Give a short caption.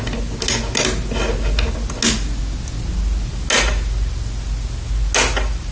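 Magnetic rods snapping onto steel balls and clacking against each other: irregular sharp metallic clicks as a frame is assembled by hand.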